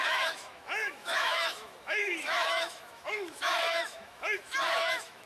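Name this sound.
group shouting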